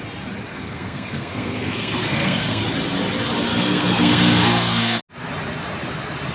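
A motorcycle approaching along the road and passing close, its engine and tyre noise growing louder over a few seconds. The sound cuts off suddenly just after five seconds, then steady street traffic noise follows.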